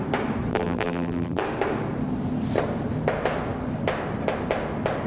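Chalk writing on a chalkboard: a run of quick, irregular taps and scratches as letters are written, a few strokes a second.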